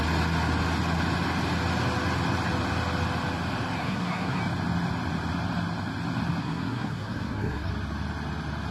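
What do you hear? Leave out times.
Kubota M6040SU tractor's four-cylinder diesel engine working under load as it pulls a rotavator through wet mud.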